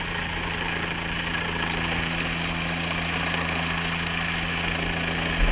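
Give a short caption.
Helicopter running steadily: a constant loud drone with a low hum and a strong hiss, unchanging throughout.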